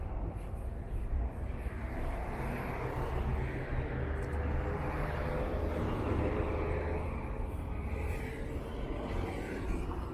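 City street traffic: a motor vehicle passing close by, its engine and tyre noise swelling to a peak partway through and then easing, over a steady low traffic rumble.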